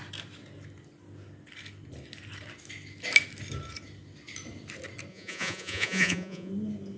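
Metal serving tongs clinking and tapping against a foil-lined metal tray and a china plate, a series of scattered sharp clicks with the loudest a little over three seconds in.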